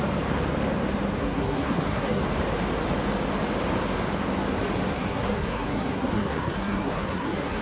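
Passenger ferry's engine running with a steady low drone as the boat pulls away, its propeller wash churning the harbour water.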